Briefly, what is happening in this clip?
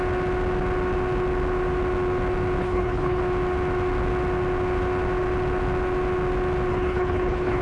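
Suzuki GSX-R1000 inline-four engine running at steady revs while the bike cruises. The engine note holds an almost constant pitch throughout, over a low rumble of wind and road noise.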